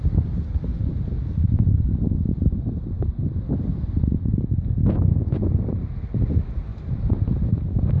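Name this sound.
wind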